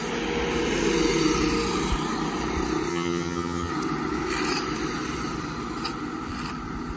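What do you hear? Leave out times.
Road traffic passing on a wide road.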